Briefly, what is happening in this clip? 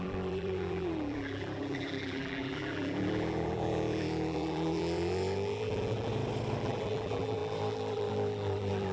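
Holden Commodore burnout car's engine held at high revs.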